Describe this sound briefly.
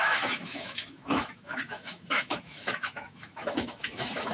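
Scattered knocks, clicks and rustling of objects and packaging being handled and moved about, irregular, with a few sharper knocks.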